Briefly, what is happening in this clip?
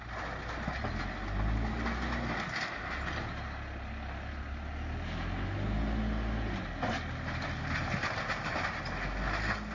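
Case backhoe loader's diesel engine working under load, revving up and down several times as its loader bucket pushes into a barn wall. Bursts of wood cracking and crunching as the barn's timbers and metal siding give way.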